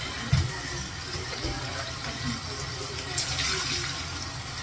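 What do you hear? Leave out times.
Water running from a bathroom sink tap into the basin during scrubbing.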